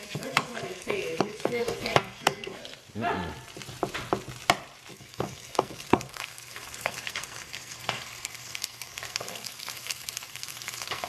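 Chorizo and ground meat sizzling as they fry in two pans, stirred with a metal spoon that clicks and scrapes against the pans.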